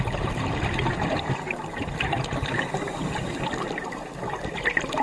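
Scuba regulator exhaust: a long exhalation of bubbles gurgling and rumbling past the microphone, with dense crackling throughout, between the hiss of inhalations.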